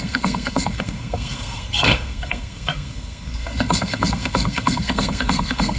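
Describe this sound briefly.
Stuart Turner 10H model mill engine running on compressed air, its moving parts giving a fast, even clicking.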